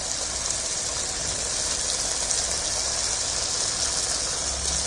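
Samosas deep-frying in hot oil in a kadhai: a steady, even sizzle of bubbling oil.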